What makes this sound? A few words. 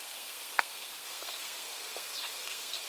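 bird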